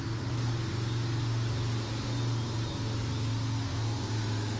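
Steady low hum of road traffic.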